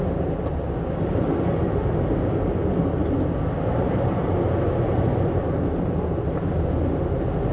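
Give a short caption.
Toyota 4Runner's engine running steadily at low revs as the truck crawls slowly over rock ledges.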